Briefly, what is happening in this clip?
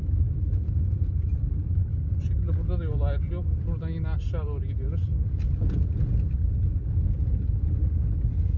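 Car driving slowly on a gravel dirt road, heard inside the cabin: a steady low rumble of tyres and engine with occasional small ticks.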